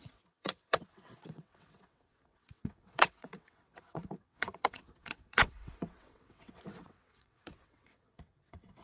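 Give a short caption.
Irregular sharp blows of a hatchet on a log slab scored into a grid by chainsaw cuts, splitting out the small square wooden blocks; some blows come in quick clusters with short pauses between.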